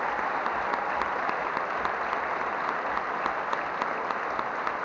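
Large crowd applauding steadily, many hands clapping at once.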